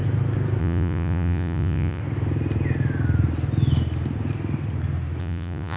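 A low engine running steadily at idle, a continuous rumble that swells slightly around the middle. Several faint, short, high descending whistled calls sound over it.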